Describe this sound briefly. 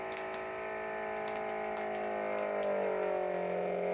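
Anova vacuum sealer's pump motor running a vacuum-and-seal cycle.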